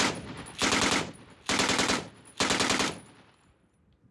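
1941 Johnson light machine gun in .30-06 firing four short bursts of automatic fire, a few shots each, about a second apart. The reports echo away after the last burst.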